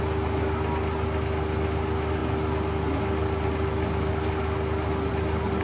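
Steady mechanical hum with one constant tone and a low rumble beneath it.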